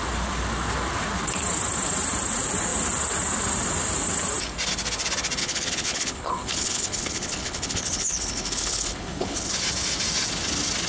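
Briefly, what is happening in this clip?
Hand work on a rusty car gearbox: rubbing and scraping.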